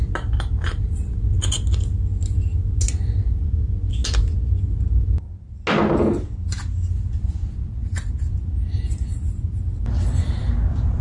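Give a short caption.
Small metal parts being handled at a workbench: scattered light clicks and clinks over a steady low hum.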